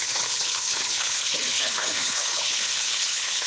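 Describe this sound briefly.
Raw chicken pieces frying with browned onions in hot oil in a cooking pot, sizzling steadily just after being added.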